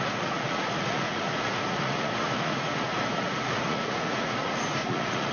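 Loud, steady hiss-like static with a thin, steady whine running through it, from a noisy audio feed; no speech comes through.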